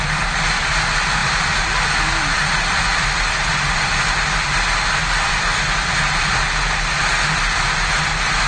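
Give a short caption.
Yamaha FZ6's inline-four engine running steadily at highway cruising speed, under a constant rush of wind and road noise on the microphone.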